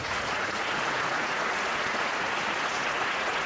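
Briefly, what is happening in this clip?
Audience applauding: a few scattered claps.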